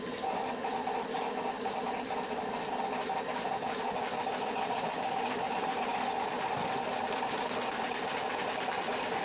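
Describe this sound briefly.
Small PM Research 6CI horizontal model steam engine running with its cylinder drain valves open: a rapid, even chuffing over a steady hiss of steam, as condensation is still being blown out of the line.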